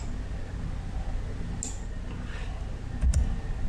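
Computer mouse button clicking three times, each a short sharp click, spaced about a second and a half apart.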